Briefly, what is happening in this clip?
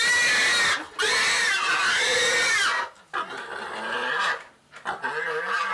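Pigs squealing.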